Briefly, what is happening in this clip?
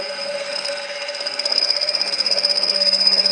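Milling machine running with an end mill turning.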